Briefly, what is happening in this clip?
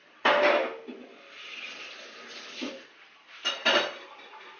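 Dishes and small kitchen utensils clattering with splashes of water.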